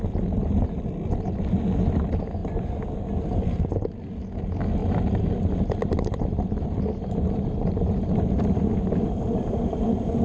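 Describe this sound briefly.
Steady, muffled rumble of a mountain bike ridden fast along a dirt trail, picked up by a camera riding along: tyre noise and wind on the microphone, with scattered knocks from bumps in the trail.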